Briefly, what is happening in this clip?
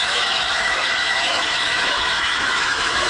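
LNER A3 Pacific steam locomotive 60103 Flying Scotsman moving slowly and letting off steam, heard as a steady hiss.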